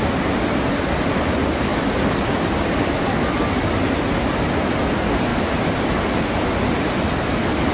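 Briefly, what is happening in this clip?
Iguazu Falls: a loud, steady rush of falling water, deep and unbroken.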